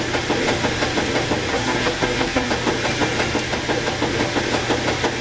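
A motor running steadily in the background, a constant hum with a fast, even rattle.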